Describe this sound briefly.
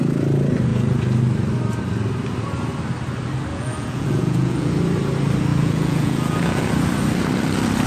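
Street traffic: vehicle engines running by.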